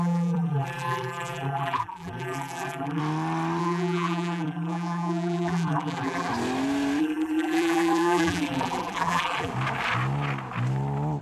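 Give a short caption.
Rally car engines revving hard as the cars slide through a corner one after another, the pitch climbing and falling with throttle and gear changes.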